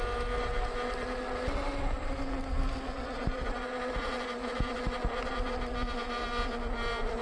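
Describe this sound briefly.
Veteran Sherman electric unicycle's 2500 W hub motor whining steadily while riding along.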